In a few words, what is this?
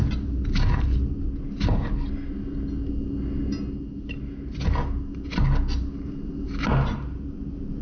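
knife chopping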